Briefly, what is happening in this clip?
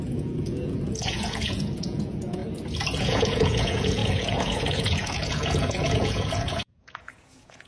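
Kitchen tap running, a thin stream of water splashing onto a cat's head and into a steel sink.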